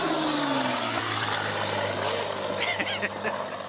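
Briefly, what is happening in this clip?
Supermarine Spitfire's Rolls-Royce Merlin V12 engine in a low, fast flyby.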